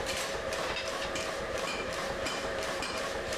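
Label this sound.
power hammer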